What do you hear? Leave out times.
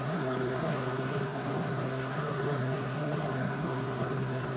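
A small boat's engine running steadily at a constant speed, an even hum that never changes pitch.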